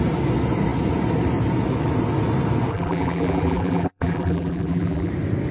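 Steady rushing noise with a low rumble: the gas burner under a street vendor's large steamer, with road traffic passing. It drops out for an instant about three and a half seconds in.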